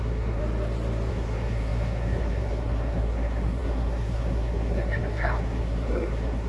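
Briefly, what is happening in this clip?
Fishing boat's inboard engine running steadily under way, a loud low drone.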